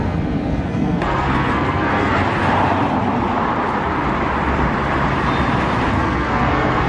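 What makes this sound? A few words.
traffic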